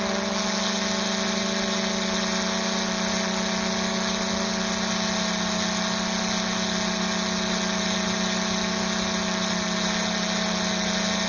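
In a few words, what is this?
drone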